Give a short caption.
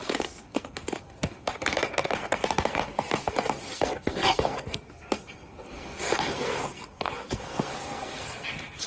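Fingertips tapping and scratching quickly on a cardboard toy box.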